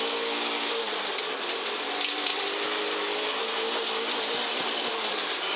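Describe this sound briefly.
Audi Quattro Group B's turbocharged five-cylinder engine heard from inside the cabin at stage pace, its revs rising and falling again and again through the gears, over a steady rush of tyre and road noise.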